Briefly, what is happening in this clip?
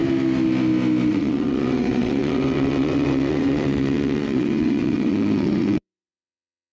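Supermoto motorcycle engine heard from on board while riding.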